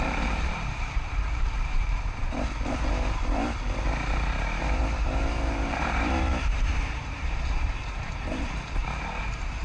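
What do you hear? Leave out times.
KTM 300 two-stroke dirt bike engine revving up and down over and over as it is ridden, over a steady low rumble with scattered knocks and rattles.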